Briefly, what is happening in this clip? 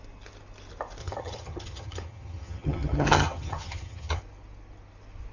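Small clicks and clinks of scissors and thread being handled on a countertop, with cling film wrapped around sausage meat.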